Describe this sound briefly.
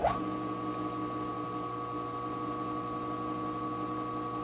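Benchtop milling machine running a small drill bit into the threaded end of a steel grade 8 bolt. A few light knocks come first.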